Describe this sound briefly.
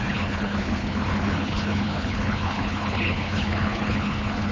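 Coach bus cruising on the highway, heard from inside the cabin at the front: a steady low engine hum over constant road and tyre noise.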